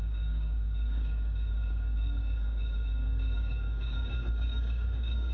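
A passenger train running: a loud, steady low rumble with thin, steady high-pitched tones above it.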